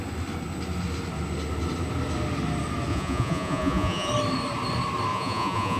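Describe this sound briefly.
Sydney Trains Waratah Series 2 double-decker electric train pulling into the platform and braking, wheels rumbling and growing louder as it draws alongside.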